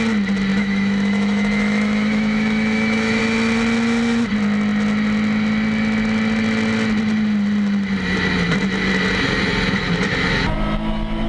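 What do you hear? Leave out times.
Race car engine at racing speed, heard inside the cockpit. Its pitch falls and climbs with the car's speed and jumps in sudden steps.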